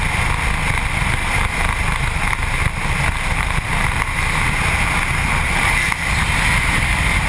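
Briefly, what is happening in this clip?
Steady wind rush over a front-bumper camera's microphone and tyre noise from a Subaru WRX STi at track speed. Beneath it, the car's turbocharged flat-four engine is faintly heard, its pitch drifting up and down.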